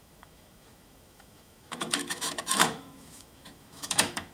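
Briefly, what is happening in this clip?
A compact cassette rattling and clicking as it is set into the tape holder of a Philips FC930 cassette deck.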